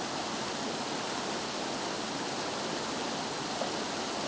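Steady rush of a rocky stream, water tumbling over boulders in white-water rapids.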